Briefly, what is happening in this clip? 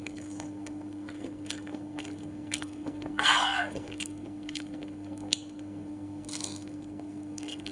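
Close-up chewing and crunching of breaded fried fish sticks: scattered crisp bites and wet mouth sounds.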